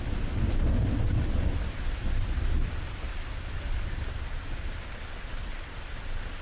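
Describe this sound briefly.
Steady rain falling on a roof.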